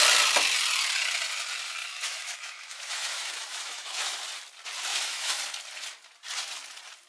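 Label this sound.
jigsaw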